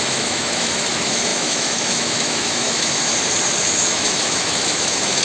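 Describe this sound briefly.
Heavy rain pouring steadily.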